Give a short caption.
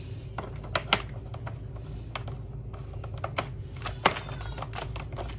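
A screwdriver working the screws out of the plastic base plate of a Hoover upright vacuum.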